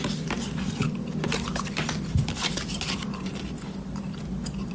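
Cardboard hockey trading cards handled and slid past one another in the hands: a quick run of faint flicks, ticks and rustles of card stock, mostly in the first three seconds or so.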